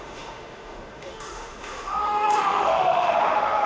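Fencers' footwork knocking on the piste: a few sharp stamps in the first half. From about halfway, loud shouting voices fill the hall.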